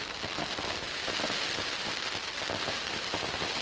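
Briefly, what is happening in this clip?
Ground-level firework fountains giving off a continuous hissing crackle, a dense spray of small crackles.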